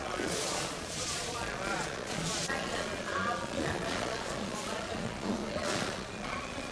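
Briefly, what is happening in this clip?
Busy fish-market crowd: many overlapping voices of vendors and shoppers talking at once, with a few short noisy bursts through the chatter.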